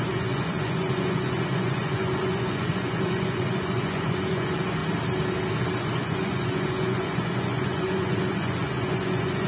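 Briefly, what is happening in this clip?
Chicken pieces sizzling in a covered wok on an induction cooktop, over a steady hum that fits the cooktop's cooling fan.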